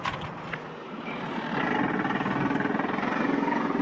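A few sharp clicks, then about two seconds in the boat's Yamaha outboard motor is throttled up and runs loudly for a couple of seconds before easing off near the end. The throttle is opened to drag the boat's anchor free where it is jammed under a rock.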